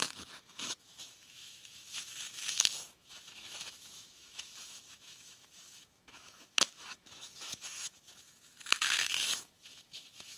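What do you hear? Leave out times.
Dry, unsoaked, slightly baked gridded floral foam being broken and crushed between gloved fingers.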